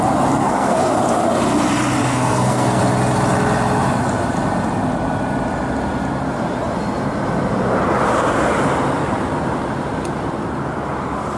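City bus engine running as the bus pulls away, over steady road traffic noise from passing cars. The traffic swells twice, about half a second in and again about two-thirds through.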